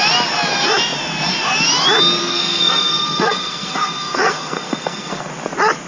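Dogs barking, about five barks spaced roughly a second apart. Behind them runs the whine of a Multiplex FunCub RC plane's electric motor and 13x6 four-blade prop, which rises in pitch about two seconds in, holds steady, and drops out shortly before the end.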